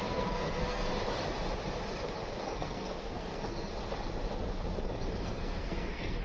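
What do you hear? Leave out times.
Metro Comeng electric suburban train passing close by, wheels running steadily over the rails.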